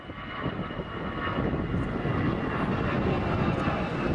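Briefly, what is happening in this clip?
Airbus A319 jet engines at climb power after takeoff.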